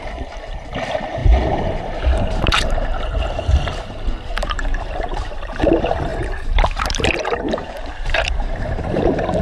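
Sea water sloshing and gurgling, heard with the camera underwater, with several sharp splashes or knocks from a swimmer's front-crawl arm strokes. The splashes come about a second in, again a little later, and twice more around the middle.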